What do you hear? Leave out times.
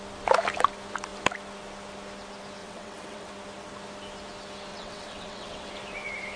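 Nature ambience.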